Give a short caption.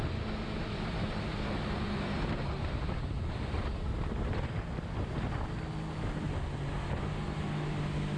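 250 hp outboard on an aluminium river boat running at speed.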